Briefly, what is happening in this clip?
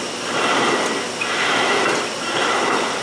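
Yukon 4.88 ring-and-pinion gears in a Jeep Wrangler rear differential being turned by hand.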